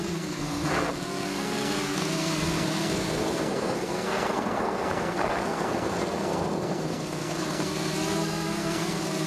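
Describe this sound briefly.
A QAV carbon-fibre racing quadcopter's electric motors and propellers whining in flight, heard from its onboard camera.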